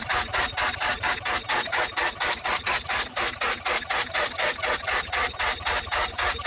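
AccTek AKG6090 CNC router's 3 kW spindle running with a steady high whine as the machine drills a series of holes into the board on its bed. The sound pulses evenly, about five times a second.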